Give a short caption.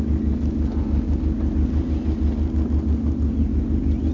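Boat engine running steadily, a low drone with a fast, even throb underneath.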